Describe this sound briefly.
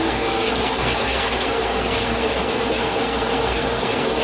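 Seasoned chicken back pieces frying in hot oil in a pan: a steady sizzling hiss with fine crackles, the chicken browning.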